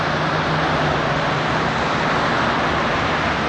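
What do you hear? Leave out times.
Street traffic noise: car and van engines running and tyres on the road, with a low engine hum that shifts in pitch.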